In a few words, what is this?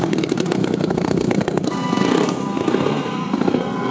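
model aircraft engine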